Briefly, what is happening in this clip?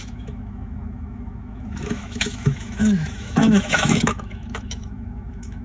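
Fingers handling a small diecast toy truck, scattered clicks and taps of metal and plastic as it is worked at to open its doors.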